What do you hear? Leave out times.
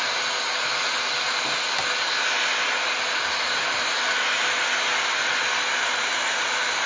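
Bosch heat gun running steadily, a constant rush of blown air with a faint steady motor hum.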